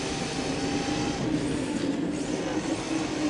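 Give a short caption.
Onboard sound of a rear-wheel-drive RC drift car: the electric motor and gears whining, rising and falling in pitch with the throttle, over a steady hiss of the hard drift tyres sliding on the smooth floor.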